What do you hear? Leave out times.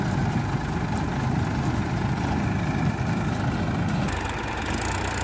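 Two diesel tractor engines running steadily, a Massey Ferguson 241 working a mitti (soil) loader machine beside a Mahindra 415.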